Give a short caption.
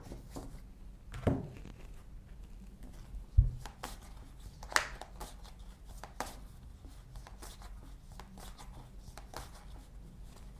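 A deck of cards being shuffled and handled: scattered soft taps, flicks and rustles of the cards, with a few sharper snaps among them.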